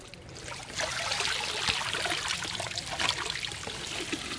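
Water trickling and streaming out of a bamboo cage fish trap as it is lifted from the river, starting about a second in.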